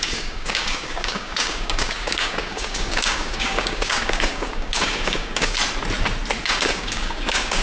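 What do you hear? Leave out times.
Roller skiers skating uphill on asphalt: ski pole tips clicking sharply and irregularly on the road surface, over the hiss of roller-ski wheels rolling.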